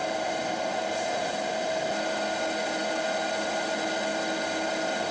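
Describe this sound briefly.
CNC milling machine cutting metal with a large-diameter milling cutter: a steady, high whine over a dense grinding hiss.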